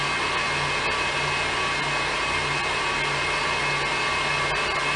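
Stationary exercise bike pedalled hard at high cadence: a steady whir with a thin high whine, over a low hum that pulses about twice a second.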